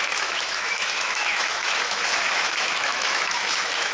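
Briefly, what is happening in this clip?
Audience applauding: many hands clapping steadily, starting suddenly.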